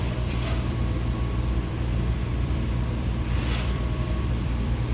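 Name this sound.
motor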